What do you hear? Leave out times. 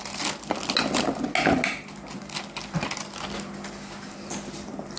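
A wire whisk stirring thick batter in a stainless steel bowl.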